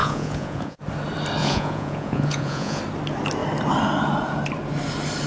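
A loud shout trails off at the very start, then faint breathing and a few soft clicks of hands handling food, over a low steady hum.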